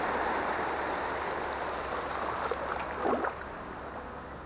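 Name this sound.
water sloshing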